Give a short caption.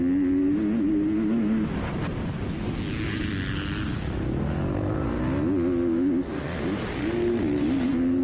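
2021 GasGas 250 dirt bike engine being ridden hard around a motocross track, its revs rising and falling constantly with throttle and gear changes. There are several brief drops in revs along the way.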